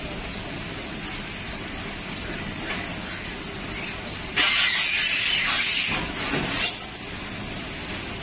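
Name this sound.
hiss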